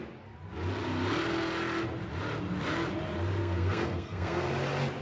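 Monster truck's engine revving hard in repeated surges, its pitch rising and falling as the throttle is worked.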